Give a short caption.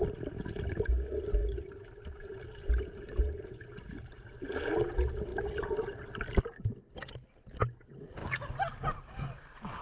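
Water sloshing and bubbling heard muffled from a camera held underwater, as swimmers move through the water beside it, with frequent irregular low thumps.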